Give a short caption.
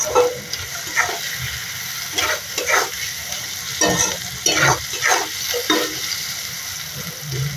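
Onions and tomatoes frying in oil in a metal wok with a faint steady sizzle, while a wooden spatula stirs and scrapes them in irregular strokes.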